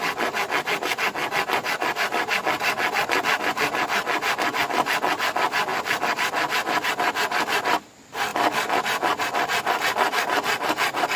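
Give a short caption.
Hand saw cutting through bamboo in quick, even back-and-forth strokes, with two brief pauses.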